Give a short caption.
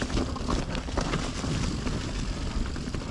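Mountain bike rolling along a dirt trail: a steady rumble of tyres on the ground, broken by many irregular knocks and rattles as the bike goes over roots and rocks.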